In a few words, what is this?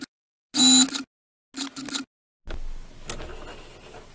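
sewing machine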